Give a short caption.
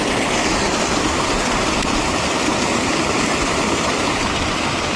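Paddlewheel pond aerator churning the water: a steady rushing splash.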